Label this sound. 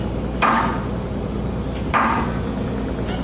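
hammer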